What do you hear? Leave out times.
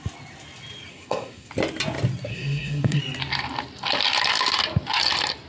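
Soft mango pieces sliding and knocking into a stainless steel mixer jar.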